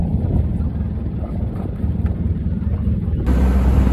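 Boat's 100 hp Isuzu diesel inboard engine running steadily at a low drone. About three and a half seconds in, the sound cuts abruptly to the boat underway, the engine louder and steadier.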